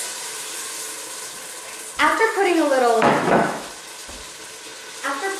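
Hot vegetable oil sizzling steadily as egg-roll-wrapped chile rellenos fry in a pot on the stove. A voice cuts in briefly about two seconds in.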